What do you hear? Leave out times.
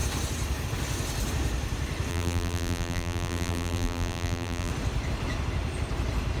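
A long freight train of tank wagons rolling past.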